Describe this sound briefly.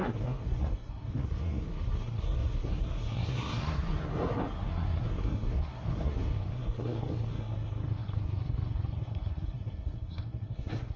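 Motorcycle engine running steadily under way, its pitch shifting a little with the throttle, over wind noise on the microphone. A few sharp knocks come through along the way.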